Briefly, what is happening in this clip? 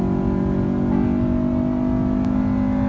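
2006 Honda Civic Si's 2.0-litre four-cylinder engine accelerating, heard from inside the cabin.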